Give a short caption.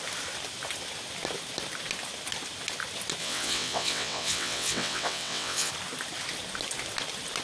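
Walnuts cracked with a hand stone on a flat rock.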